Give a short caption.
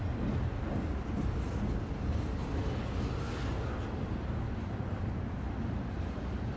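A train passing on the BNSF line: a loud, steady rumble that runs on without break.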